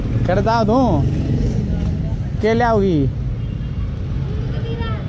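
Steady street traffic rumble from passing motorcycles and cars, with a person's voice calling out briefly twice, about a half and two and a half seconds in.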